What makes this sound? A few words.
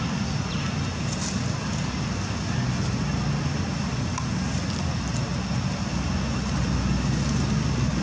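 background noise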